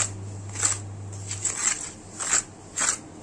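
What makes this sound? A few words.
spoon stirring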